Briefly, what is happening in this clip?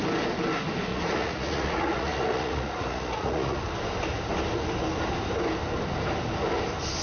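JR East E233 series electric train running at speed, heard from the driver's cab.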